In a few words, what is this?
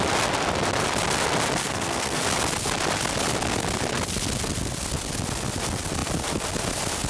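wind noise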